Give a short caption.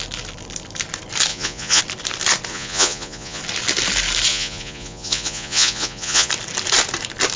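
Foil trading-card pack wrappers crinkling and tearing as packs are ripped open, with cards being handled.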